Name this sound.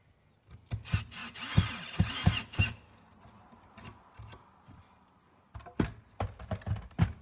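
cordless drill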